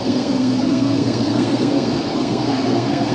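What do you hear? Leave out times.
Tanker ship ploughing through heavy seas, heard from inside its bridge.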